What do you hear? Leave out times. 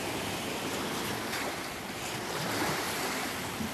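Sea surf surging and washing over shoreline rocks, a loud continuous rush of water, with a few brief high-pitched voice cries over it.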